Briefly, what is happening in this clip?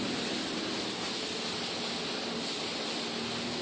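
Outboard motor of a small boat running steadily under way through rough water, with a constant rush of wind and water over it.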